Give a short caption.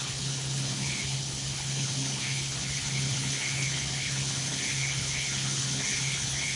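CNC-converted Grizzly G0704 mill cutting aluminium with a small end mill.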